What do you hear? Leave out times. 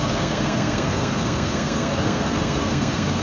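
Rice mill processing machinery running: a loud, steady, dense mechanical din.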